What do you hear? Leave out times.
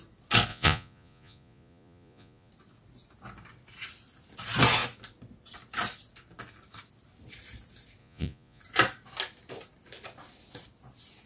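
Paper being handled: irregular rustles and a tearing sound, with small taps and clicks in between.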